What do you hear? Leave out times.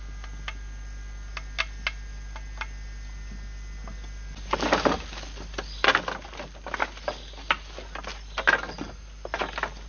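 Dry sticks snapping and clattering as they are broken and handled by hand.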